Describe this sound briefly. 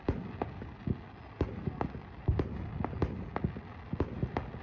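Aerial fireworks going off.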